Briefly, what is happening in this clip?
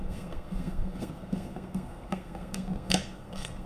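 Scattered light clicks, taps and scrapes of small plastic and metal parts being handled and fitted together by hand, with a few sharper knocks among them.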